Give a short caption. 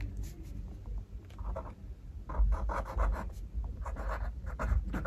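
A pen writing on notebook paper.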